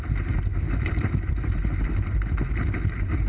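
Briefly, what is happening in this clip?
Steady rumble and hiss of a paddle boat under way, picked up by a camera on its bow: wind on the camera and water moving along the hull.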